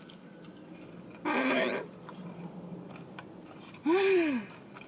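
A woman's wordless vocal reactions while eating a jalapeño popper: a short breathy murmur about one and a half seconds in, then one drawn-out 'ooh' that rises and falls in pitch about four seconds in.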